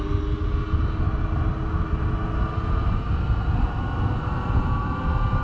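Riding a Sur-Ron electric dirt bike in traffic: steady rumbling wind noise on the microphone, with a motor whine that slowly rises in pitch.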